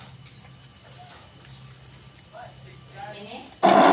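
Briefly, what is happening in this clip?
Crickets trilling steadily in the background, a continuous high-pitched pulsing chirp.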